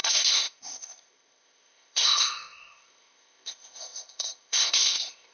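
Stones dropped one at a time into a stainless steel saucepan, clanking against the metal. There are three loud clanks with lighter clinks between them, and the second clank rings briefly.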